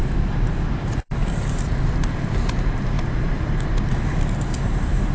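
Steady low background hum, with faint light clicks of a stylus writing on a tablet screen. The sound cuts out completely for a moment about a second in.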